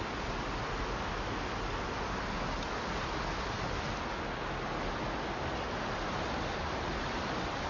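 Rushing mountain stream tumbling over rocks in small cascades: a steady rush of white water.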